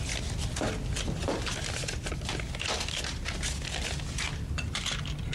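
Paper rustling and small clicks of money being handled at an open metal cash box, with a slightly louder clatter near the end, over a steady low hum.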